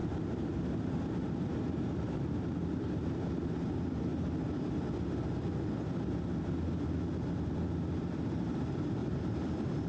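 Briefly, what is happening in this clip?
Cabin drone of a DHC-8-400 (Q400) turboprop in flight.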